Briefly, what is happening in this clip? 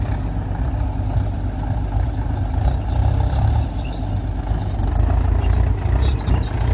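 Diesel engines running: a Hyundai crawler excavator working soil.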